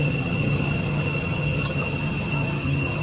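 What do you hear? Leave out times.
Steady high-pitched drone of forest insects, holding two or three unchanging pitches, over a low steady rumble.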